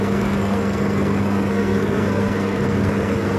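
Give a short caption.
Steady machine hum of a running plasma treatment setup, a low even drone with a noisy wash over it.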